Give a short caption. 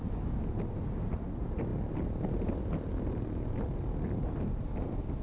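Wind buffeting the microphone of a vehicle moving along a road, over a steady rumble of engine and road noise.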